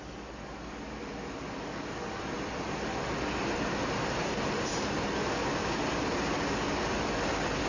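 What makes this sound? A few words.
diesel locomotive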